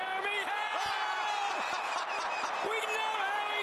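A male television commentator's drawn-out exclamations over the steady noise of a stadium crowd.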